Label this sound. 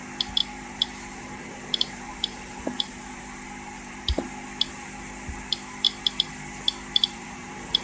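dosimeter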